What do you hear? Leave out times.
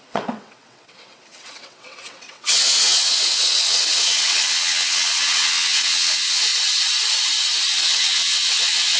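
Harbor Freight pneumatic brake fluid bleeder running on compressed air.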